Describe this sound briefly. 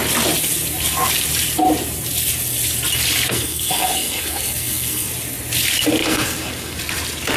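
Kitchen tap running into a sink as dishes are washed, with scattered clinks and clatters of dishes and utensils.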